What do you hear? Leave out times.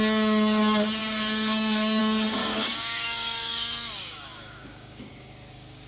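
Corded handheld power tool cutting through drywall: a steady high motor whine with gritty cutting noise.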